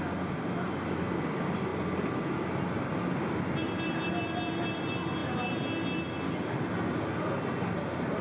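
Steady running noise of conveyor-belt machinery on a food-packaging line, with a thin high tone joining in about three and a half seconds in for about three seconds.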